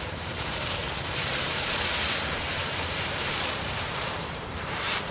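Klasek Rotacek ground spinner firework spinning and hissing steadily as its charge burns, with a short louder surge about four and a half seconds in.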